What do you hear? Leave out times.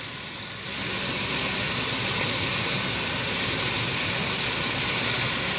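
Diced mixed vegetables sizzling steadily as they fry in a stainless steel pot.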